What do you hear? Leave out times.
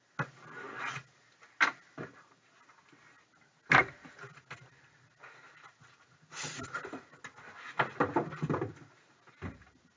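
A cardboard shipping case and the boxes inside being handled: irregular knocks, scrapes and rustles of cardboard.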